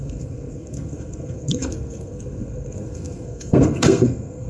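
Vinegar being poured faintly over steamed rice in a stainless steel steamer pan. Near the end come two sharp knocks close together, a hard object set down.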